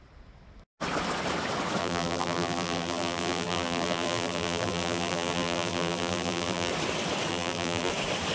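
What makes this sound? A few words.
stream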